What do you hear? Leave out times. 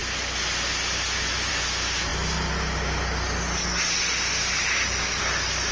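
Everlast Power Plasma 60C plasma cutter on a CNC table cutting steel plate: a steady, loud hiss of the plasma arc and air jet with a low hum underneath.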